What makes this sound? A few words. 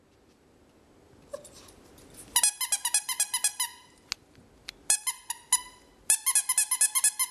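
squeaky toy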